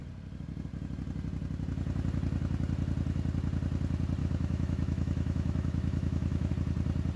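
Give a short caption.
Polaris Scrambler 850 ATV's 850 cc parallel-twin engine running through a Big Gun slip-on exhaust.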